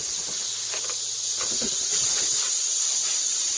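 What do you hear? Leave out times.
Cloth rag wiping polishing compound off a cast-aluminum table saw top by hand, a few faint rubbing strokes under a steady high hiss.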